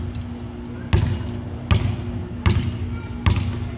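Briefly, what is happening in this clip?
Basketball bouncing on a hard floor.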